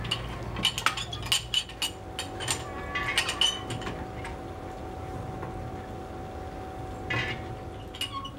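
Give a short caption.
Hand-cranked geared winch of a manually operated railway level-crossing barrier being turned, its metal gears and crank clinking and clicking irregularly.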